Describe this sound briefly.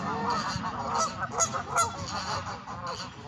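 A flock of geese honking, with many short calls overlapping one another.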